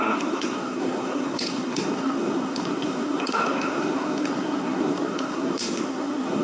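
Cast metal pieces of a Hanayama Cast Coil puzzle clicking against each other as they are turned and slid together by hand: a handful of faint, sharp clicks with light rubbing between them. The loudest clicks come just under one and a half seconds in and about five and a half seconds in.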